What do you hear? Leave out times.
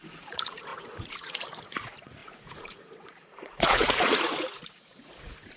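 Shallow river water splashing and sloshing as a hooked pike is held and handled at the surface.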